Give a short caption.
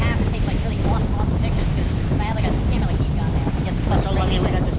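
Strong wind buffeting the microphone over the steady noise of heavy storm surf breaking on rocks, with faint voices talking now and then.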